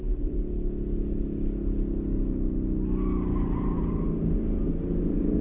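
2015 Ford Mustang GT's 5.0-litre V8 heard from inside the car on track, running at fairly steady revs through a corner. The tyres squeal briefly about three seconds in, and near the end the engine pitch rises as the car accelerates out of the turn.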